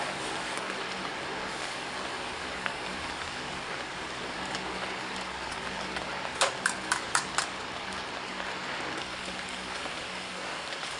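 Marinated bulgogi beef sizzling on a wire-mesh grill over a charcoal brazier, a steady hiss with a low hum beneath it. About six and a half seconds in, metal tongs clack sharply five times in about a second against the grill or the brazier rim.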